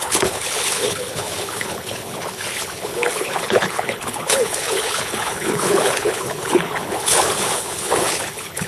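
Water lapping and splashing around sea kayaks, with a string of short, sharp splashes and knocks.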